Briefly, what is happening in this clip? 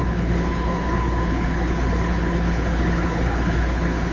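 Steady electrical and ventilation hum of a Toronto Rocket subway car standing at a station with its doors open, with a low rumble and a thin, steady high tone over it.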